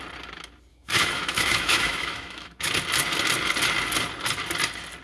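Wooden alphabet blocks spinning on the metal rods of a toddler activity cube after being swiped by hand: rapid clattering clicks in three runs, each starting loud and dying away as the blocks slow.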